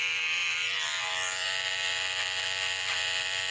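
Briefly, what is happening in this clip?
Wahl G Whiz battery-powered hair trimmer running with a steady buzz as its blade is passed over stubble on the chin and jaw; the sound shifts a little a few times as the blade moves over the skin.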